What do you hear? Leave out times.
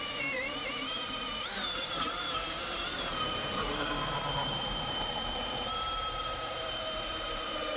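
Milwaukee M18 dual-battery cordless chainsaw running at full power with its stock .325 semi-chisel chain, cutting through hardwood: a steady, high electric-motor whine.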